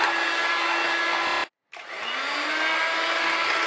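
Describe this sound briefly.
Electric hand mixer whirring steadily at speed, its beaters churning cream and mango pulp in a steel bowl.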